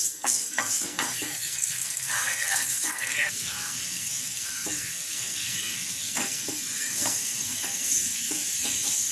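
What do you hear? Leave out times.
Wooden spoon stirring and scraping dry split lentils, dried red chilli and whole spices around a steel pan, with clicks and rattles of the grains against the metal.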